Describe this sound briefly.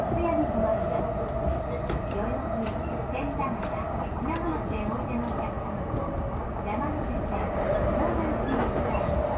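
A JR East E233 series 0 electric train running, heard from on board: a continuous rumble of wheels on rail with a steady hum and scattered sharp clicks.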